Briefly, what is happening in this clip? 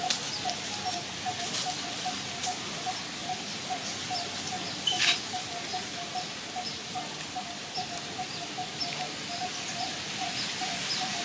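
Outdoor wildlife ambience.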